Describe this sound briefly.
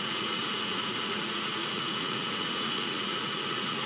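A 2016 Mercedes Sprinter's diesel-fired auxiliary block heater running with a steady, loud, jet-like whoosh.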